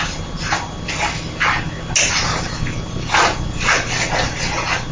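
A utensil stirring noodles and eggs in a skillet: short scraping strokes about twice a second, two of them louder near the middle, over a low steady hum.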